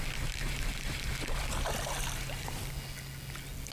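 Bow-mounted electric trolling motor humming low and steady, fading out near the end, with a few faint clicks over it.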